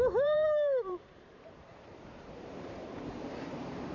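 A loud shouted call lasting about a second, rising and then held, then ocean surf washing on the shore with wind buffeting the microphone, slowly growing louder.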